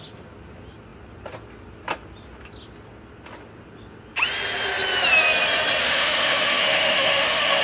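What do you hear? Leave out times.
Ryobi PBLHM101 brushless hammer drill in low gear (speed one) boring a 1-inch Speedbor spade bit through a wooden board.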